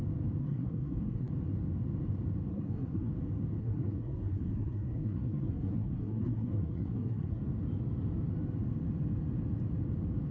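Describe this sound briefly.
Steady low cabin rumble of a Boeing 737 MAX 8 climbing out after takeoff, its CFM LEAP-1B engines at climb power and the flaps still extended, heard inside the cabin at a window seat over the wing, with a faint steady hum above it.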